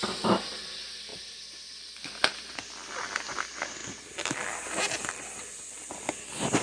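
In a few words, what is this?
plastic wrap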